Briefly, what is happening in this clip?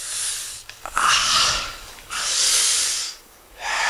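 A man breathing hard in heavy, pained gasps, about five loud breaths with short pauses between them.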